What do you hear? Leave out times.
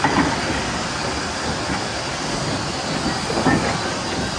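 Achenseebahn steam rack tank locomotive No. 2 moving slowly, with a steady hiss of steam escaping around its cylinders. A few short clanks and squeaks come from its running gear and wheels.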